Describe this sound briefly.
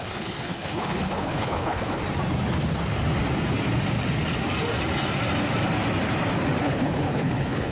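BR Thompson B1 4-6-0 steam locomotive No. 61306 "Mayflower" with its two-cylinder engine approaches and passes close by, with a steam hiss that grows louder as it nears.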